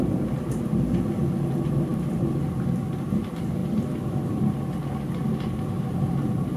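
Distant thunder rumbling on without a break, a low rolling sound that swells and fades gently.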